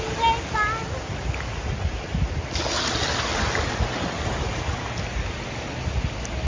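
Wind buffeting the microphone over small waves washing in shallow sea water. A few short, high-pitched calls sound in the first second.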